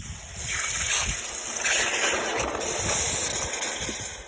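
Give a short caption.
Hot copper ingot quenched in a steel bowl of water.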